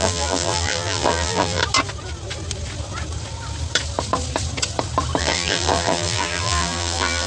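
Wooden spatula tapping and scraping against a steel wok while ginger strips are stir-fried: a run of quick, irregular knocks, loudest about one and a half seconds in and coming about four or five a second from roughly three and a half to six and a half seconds in.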